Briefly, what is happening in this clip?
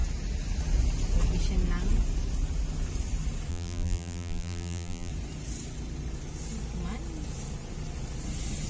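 Steady low rumble of a car driving slowly, with faint voices mixed in.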